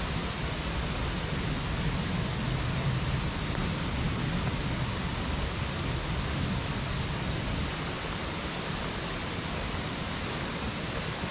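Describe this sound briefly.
Steady rushing outdoor noise in a forest campsite, with a few faint crackles from a wood campfire.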